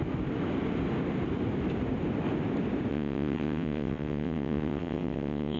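Strong wind from a passing hurricane buffeting the microphone as a steady low rumble, over the roar of heavy storm surf breaking on the shore.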